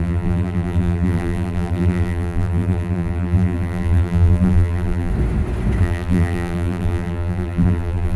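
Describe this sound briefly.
Volvo B9R coach's engine cooling fan running: a steady loud drone with a constant whine over a low rumble, heard from inside the passenger cabin.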